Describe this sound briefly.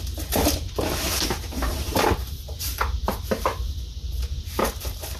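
Scattered light taps and clicks with faint paper rustling, from paper and card stock being handled on a craft table.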